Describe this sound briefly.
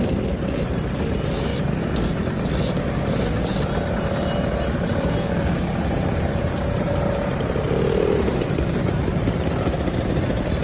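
Long procession of motor scooters, classic Vespas and Lambrettas among them, riding past one after another, their engines running with pitch rising and falling as each goes by.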